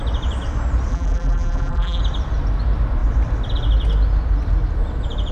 all the mornings of the ... - apr 19 2013 fri